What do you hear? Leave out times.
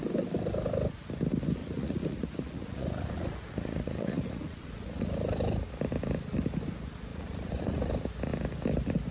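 A calico cat purring quietly and continuously.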